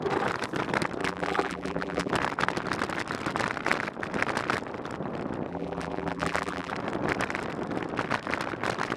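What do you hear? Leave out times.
Mountain bike rolling along a dirt trail: knobby tyres crunching over packed dirt and loose gravel, with a constant crackle of small rattles over the bumps and wind buffeting the microphone.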